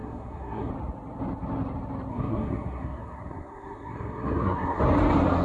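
Truck engine running with a steady low hum, growing louder about five seconds in.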